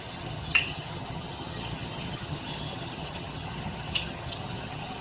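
Cumin seeds sizzling faintly in hot oil in a non-stick wok, with a few sharp ticks, the loudest about a second in.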